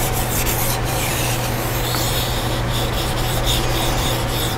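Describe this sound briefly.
A chef knife's steel edge being scraped back and forth across a wet Chosera whetstone in quick, evenly repeated strokes, grinding the bevel.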